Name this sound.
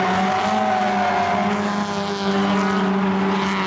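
drift car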